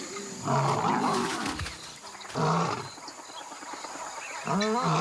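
Lions snarling and growling in three short, harsh bursts; the last one rises and falls in pitch like a moaning growl.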